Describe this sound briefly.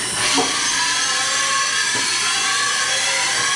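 Haas VF-5 CNC vertical machining center milling metal under flood coolant: steady spindle and cutting noise with the spray of coolant, chips and coolant ticking against the enclosure.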